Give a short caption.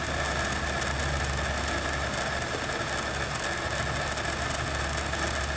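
Steady low engine-like hum over an even hiss, swelling and easing slightly.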